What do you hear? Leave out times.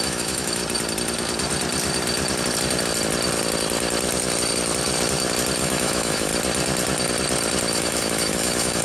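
Bolens string-trimmer engine running on its own, off the tool, at a steady high speed.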